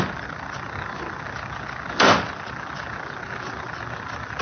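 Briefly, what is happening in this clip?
Sharp clacks and knocks of hands and tools working on a Stihl 201 chainsaw.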